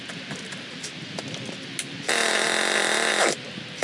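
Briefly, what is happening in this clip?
Two-stroke chainsaw being pull-started.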